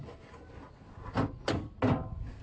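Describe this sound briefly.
Carpeted rear floor panel over a Toyota Prius hybrid battery being pulled up and lifted off its mounts and clips: a series of sharp knocks and plastic clatter.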